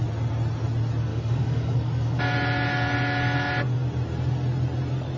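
Steady low rumble, with a single pitched honk, like a vehicle horn, that begins about two seconds in and lasts about a second and a half.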